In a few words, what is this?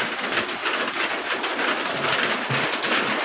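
rain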